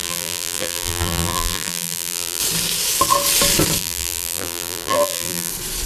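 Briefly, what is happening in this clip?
Onions sizzling as they fry in clarified butter in a cast-iron Dutch oven, being stirred with a turner. There are repeated clicks and scrapes as the turner meets the pot.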